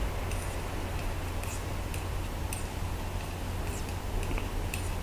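Metal knitting needles clicking lightly and irregularly against each other as stitches are purled, over a low steady hum.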